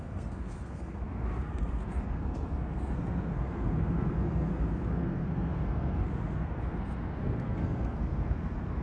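Twin-turbocharged 408 cubic-inch LS V8 of a restomod Camaro running steadily with a low drone, a little louder from about three and a half seconds in.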